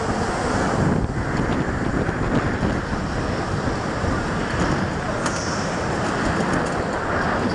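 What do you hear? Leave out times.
Indoor go-kart running at speed through corners, heard from the kart's onboard camera.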